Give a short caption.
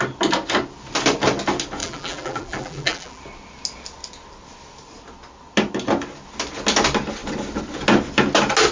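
Hand screwdriver driving screws back into a printer's frame: bursts of clicking and scraping as the screws are turned.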